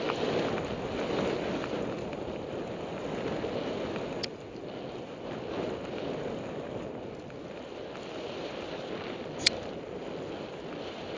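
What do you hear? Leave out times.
Vectorglide Butterknife skis running through deep fresh powder: a steady rushing noise of snow and wind that swells and eases through the turns, with a few sharp clicks.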